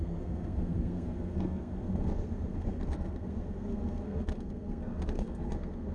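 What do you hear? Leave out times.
Steady low rumble of wind and road noise on a camera carried on a moving bicycle in city streets.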